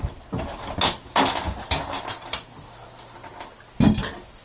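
Sharp knocks and clatter on a fishing boat's deck as fish and gear are handled. The loudest knock comes near the end, over a faint steady low hum.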